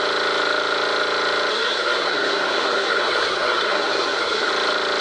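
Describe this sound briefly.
Wilesco D222 toy steam engine running steadily on live steam, its twin cylinders chuffing in a fast even beat as the flywheel and belt-driven line shaft turn.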